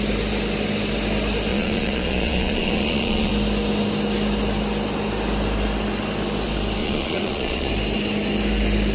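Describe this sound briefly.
Construction machinery engines running steadily during a concrete pour, a steady hum over a low pulsing throb.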